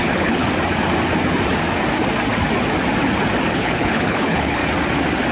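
Waterfall and stream water rushing steadily.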